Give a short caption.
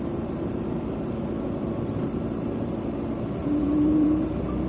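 KiHa 120 diesel railcar running along the line: its diesel engine drones over the rumble of the wheels on the rails.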